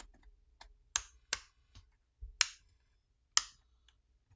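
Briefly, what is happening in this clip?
Plastic catches of a OnePlus Nord N200 5G's plastic back housing popping free from the screen frame as a plastic pry pick is run along the edge. The catches give a series of sharp, irregular clicks, about ten, with short quiet gaps between them.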